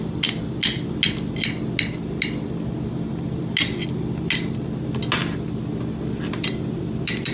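A small magnet clicking against the metal chain and findings of a beaded pendant as it is tested for magnetic metal. There are about a dozen sharp metallic clicks: a quick run of about seven at roughly two a second, then a few scattered ones.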